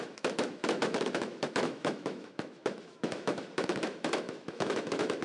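Firecrackers going off in rapid, irregular succession, several sharp bangs a second.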